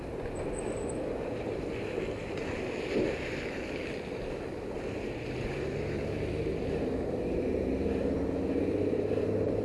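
Steady outdoor rumble and hiss on an action camera's microphone, with distant street traffic. A single short knock comes about three seconds in, and a low engine hum builds over the second half.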